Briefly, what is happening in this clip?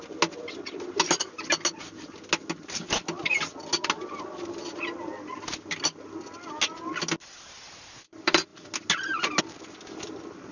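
Repeated knocks, clacks and scrapes of 2x4 lumber being handled and laid across folding sawhorses.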